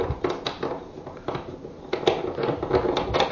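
Steel parts of a Forster case trimmer handled and set down on a wooden bench: a low knock at the start, then scattered small metallic clicks and light scrapes.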